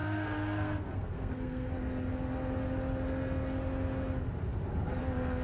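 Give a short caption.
Jaguar XJS racing V12 engine at full race pace, heard from inside the cockpit.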